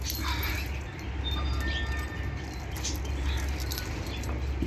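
Small bell on a dangling cat toy jingling lightly in short, irregular bursts, over a steady low hum.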